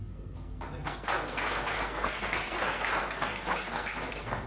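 Audience applauding: a burst of many hands clapping that starts about a second in and dies down near the end.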